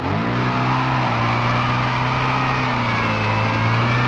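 Lada Niva engine revving up sharply and held at steady high revs under load as the 4x4 pushes through a deep rut.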